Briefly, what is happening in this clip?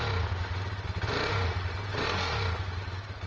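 KTM 690 SMC-R's single-cylinder engine idling just after starting.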